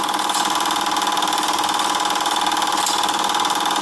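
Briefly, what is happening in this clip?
Steady mechanical whirr of a Super 8 film projector's motor running.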